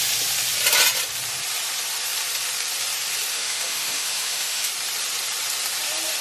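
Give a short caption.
Diced sausage, onion, bell pepper and celery sizzling in a hot frying pan.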